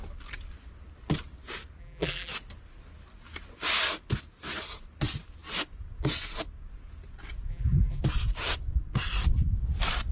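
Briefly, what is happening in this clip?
Expanded polystyrene (EPS) insulation board being worked: many short rubbing and scraping strokes.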